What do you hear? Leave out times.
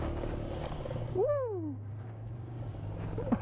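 Aveta RangerMax Explorer 130 motorcycle engine running steadily while riding a dirt and gravel track. Several loud wordless whoops from a person are heard over it.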